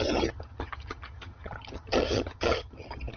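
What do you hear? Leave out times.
A person eating noodles with chopsticks: wet mouth sounds of chewing and smacking, with several louder slurps of noodle strands scattered through, over a steady low hum.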